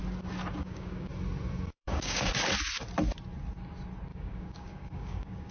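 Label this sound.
plastic bag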